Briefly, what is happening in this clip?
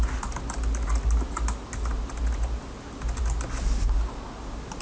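Computer keyboard being typed on: a run of quick, irregular key clicks, over a low steady hum.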